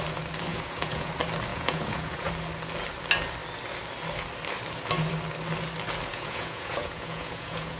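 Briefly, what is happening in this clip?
Sliced onions dry-roasting without oil in an enamelled cast-iron pot, sizzling steadily after a splash of water as they are stirred in, with scattered knocks of the stirring utensil against the pot.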